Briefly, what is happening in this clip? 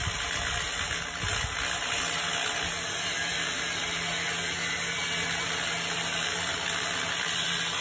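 Corded angle grinder running under load, its wheel cutting into steel.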